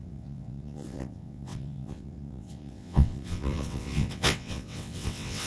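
A few light knocks on a wooden cutting board as a peeled mango and kitchen tools are set down, then a soft paper rustle near the end as a paper towel is taken.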